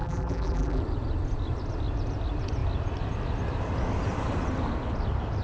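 Boeing 737-800's twin CFM56-7B turbofan engines at climb power, a loud steady rumbling roar from the departing jet.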